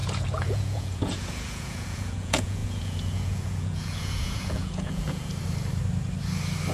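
Fillet knife cutting and scraping along a sheepshead fillet on a plastic cutting board, with a few sharp clicks and short scraping hisses, over a steady low rumble.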